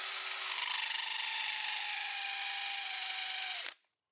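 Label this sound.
drill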